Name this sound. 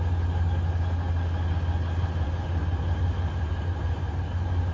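diesel locomotive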